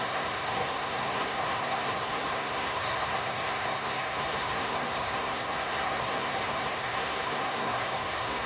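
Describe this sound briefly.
Steady whir and hiss of a running 8mm movie projector.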